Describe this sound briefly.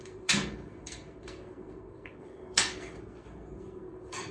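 Metal parts of an A442F automatic transmission clinking and clanking as it is dismantled by hand.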